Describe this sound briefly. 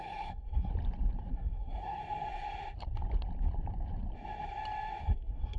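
A diver breathing through an underwater breathing regulator.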